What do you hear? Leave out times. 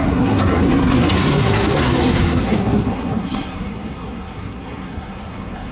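CC 201 diesel-electric locomotive (a GE U18C type) running light past at close range, its engine and wheels on the rails.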